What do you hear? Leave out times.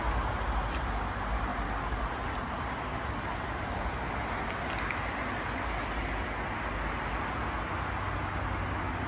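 Steady car and road-traffic noise.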